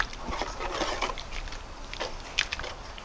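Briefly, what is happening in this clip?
Irregular knocks and scrapes of a spoon or ladle against a pot as pounded frog-curry paste is scooped into the broth and stirred.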